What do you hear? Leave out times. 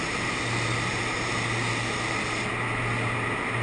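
Air hiss of a gravity-feed paint spray gun spraying, over a steady low hum.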